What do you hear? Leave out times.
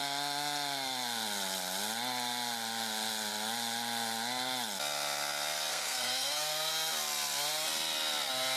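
Two-stroke chainsaw running at full throttle, cutting into the base of a tree trunk.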